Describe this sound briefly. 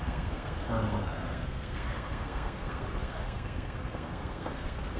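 Steady street noise and wind on the microphone while riding along a city street.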